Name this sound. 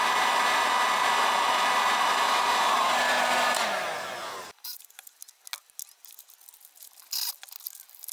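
heat gun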